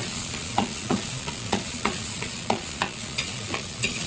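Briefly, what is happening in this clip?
Metal ladle clinking and scraping against an iron wok as ground pork is stir-fried.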